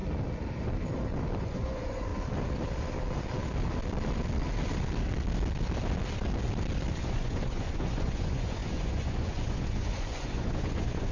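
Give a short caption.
Long freight train of coal-loaded BOXN open wagons behind a WAG-9 electric locomotive passing close by: a loud, continuous rumble of steel wheels on rail.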